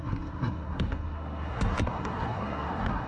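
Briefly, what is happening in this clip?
A Honda CR-V's plastic inner-fender splash shield being worked free: scattered clicks and knocks as its retaining clips are pried out.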